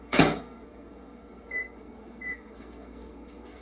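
A countertop microwave oven's door shut with one sharp latch clunk about half a second in. This is followed by two short high keypad beeps and a few faint button taps as the cooking time is keyed in, over a steady low hum.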